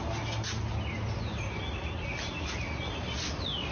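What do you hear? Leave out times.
A songbird chirping: short notes and several quick downward-sliding calls, over a steady low rumble and a few faint clicks.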